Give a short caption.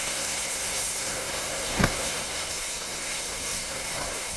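Gas torch flame hissing steadily as it heats the steel around a seized broken bolt, to expand the metal and free the bolt.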